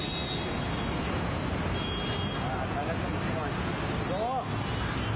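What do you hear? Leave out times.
Steady noise of street traffic going by, dense and loud.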